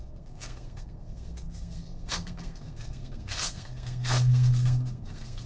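Foil wrapper of a Panini Titanium hockey card pack crinkling and tearing as it is opened by hand, in irregular sharp crackles, the loudest about two and three and a half seconds in. A low hum swells for about a second past the middle.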